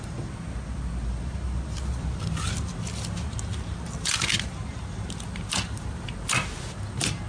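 Thick, glossy slime squeezed and pressed by hand: faint handling noise at first, then a short cluster of sharp pops about four seconds in, and three more single sharp pops, each under a second apart, as fingertips press into it.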